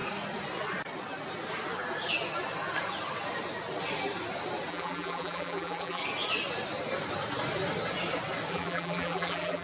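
Steady, high-pitched insect chorus droning without a break, jumping louder about a second in. Two faint, short falling chirps sound over it.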